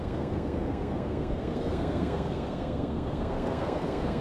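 Small ocean waves breaking and washing up over the sand in a calm surf, a steady rush of foam. Wind buffets the microphone.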